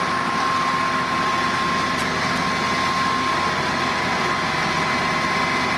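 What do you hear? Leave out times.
Fire engines running steadily with their pumps engaged: a constant engine drone with several steady whining tones.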